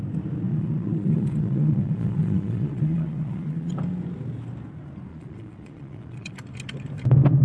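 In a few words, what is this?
motor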